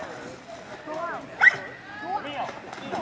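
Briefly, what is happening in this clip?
Indistinct voices of people nearby, chatting in short phrases.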